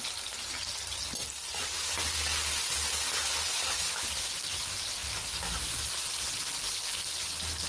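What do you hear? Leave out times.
Sliced red onion, garlic and ginger sizzling in hot oil in a large metal kadai, a steady frying hiss. A couple of sharp metal clinks of utensils against the pan.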